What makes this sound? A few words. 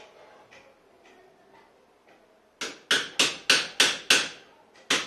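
hammer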